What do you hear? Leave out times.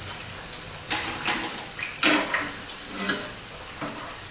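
Metal slotted spoon clinking and tapping against a kadhai and a plastic draining plate as fried potato bhajis are lifted out of the oil: a string of sharp, irregular clinks.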